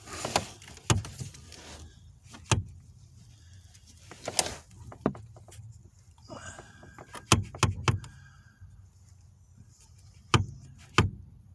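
Scattered sharp clicks and knocks, about ten in all, from handling around the metal pedal bracket under the dashboard. A faint squeak-like tone lasts about a second, roughly two-thirds of the way through.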